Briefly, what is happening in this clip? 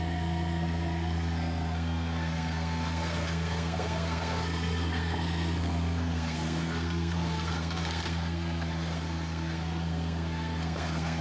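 Compact track loader's diesel engine running under load, its pitch rising and falling a little as it works.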